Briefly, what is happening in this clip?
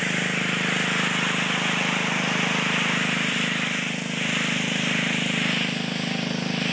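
Pressure washer running with a steady hum while its high-pressure jet hisses onto a seatbelt strap and the concrete beneath it, blasting black mould out of the webbing.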